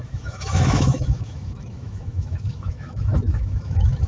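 Car driving slowly over a rough dirt forest track, heard from inside the cabin: steady low engine and road rumble, with a brief louder rush of noise about a second in.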